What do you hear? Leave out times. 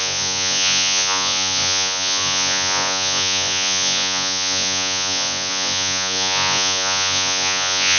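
Chana dal boiling in a kadhai.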